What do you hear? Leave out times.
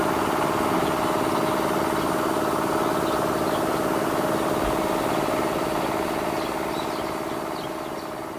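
A steady mechanical hum holding two level tones.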